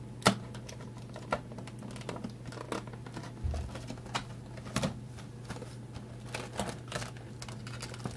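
Hands handling a figure's cardboard box and plastic packaging: scattered, irregular light clicks and taps.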